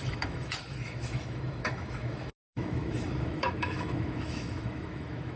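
A few sharp metallic clicks and clinks as measuring-system attachments are fitted by hand under a car, over a steady low shop hum. The sound drops out completely for a moment about halfway through.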